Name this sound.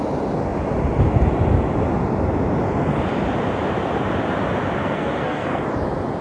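surf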